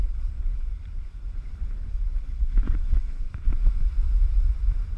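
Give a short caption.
Wind buffeting the GoPro's microphone as a skier runs downhill, a steady low rumble, with the skis hissing over the snow and a few sharp clicks.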